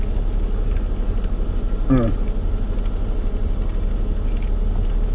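A man tasting a spoonful of strawberry shortcake ice cream, silent but for one short, falling "mm" of approval about two seconds in, over a steady low hum in a car's cabin.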